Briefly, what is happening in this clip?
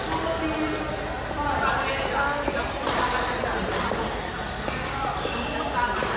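Badminton play in a large echoing sports hall: repeated sharp cracks of rackets striking the shuttlecock and short high squeaks of shoes on the court floor, over a constant chatter of voices from players and spectators.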